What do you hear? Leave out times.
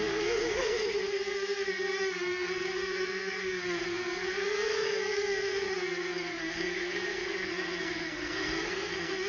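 RMRC Mudskipper 250 FPV drone's motors and propellers heard from its onboard camera: a loud, steady whine whose pitch wavers up and down as the throttle changes.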